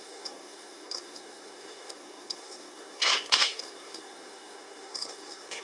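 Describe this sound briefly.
Scattered soft clicks of a computer mouse over a steady hiss.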